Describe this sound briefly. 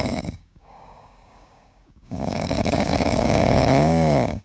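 A sleeping dog snoring.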